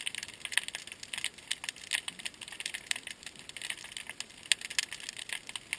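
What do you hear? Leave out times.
Dense, irregular crackle of countless tiny clicks, the ambient sound of the water picked up by an underwater camera.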